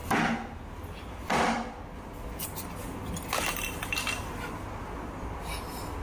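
Two sharp wooden knocks about a second apart as a drawer is pushed and jolted against its cabinet, followed by a lighter run of clattering knocks about three seconds in as the drawer is handled.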